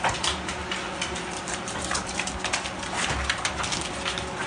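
Crackling and crinkling of a crumpled wrapper as two dogs tussle over it, with many short clicks and a sharper crack just before the end.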